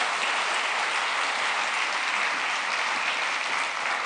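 Auditorium audience applauding steadily, a dense even wash of clapping.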